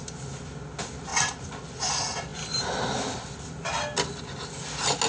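Steel spoon and chopsticks clinking against a stainless steel bowl as they are picked up: a few light, sharp clinks, the loudest pair near the end.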